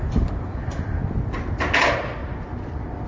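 Wind rumbling on the microphone over footsteps on rubble, with a short scraping rattle about one and a half seconds in.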